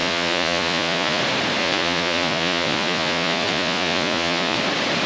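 Grand Falls on Shoal Creek: a wide waterfall pouring over a rock ledge, a steady rush of water that comes in suddenly.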